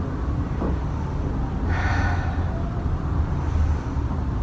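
A woman's faint, slow breaths while holding a cobra stretch: one breath about two seconds in and a softer one near the end, over quiet room tone.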